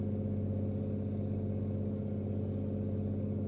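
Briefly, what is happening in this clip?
Steady outdoor webcam ambience: a constant low hum with a few steady tones, and over it a high chirring that pulses evenly throughout. Nothing louder stands out.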